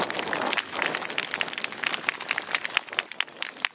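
Audience applause with crowd voices, thinning out to scattered individual handclaps and fading.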